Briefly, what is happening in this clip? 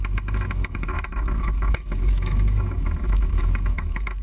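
ATV engine running on a muddy trail, revving up and falling back again and again with the throttle over a heavy low rumble.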